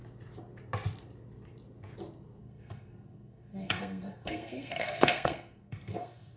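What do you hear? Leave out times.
Plastic spatula scraping and knocking against mixing bowls while cake batter is scraped out of one bowl into another and stirred by hand.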